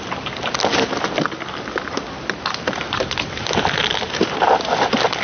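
Tall grass and leafy brush rustling and crackling against a gun and body pushing through it, with many irregular small snaps.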